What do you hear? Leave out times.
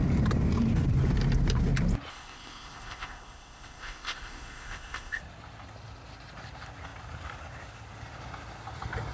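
2000 Dodge Neon's four-cylinder engine pushing a plow blade through wet, heavy snow.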